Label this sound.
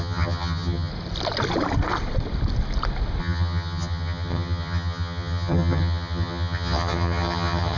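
kayak paddle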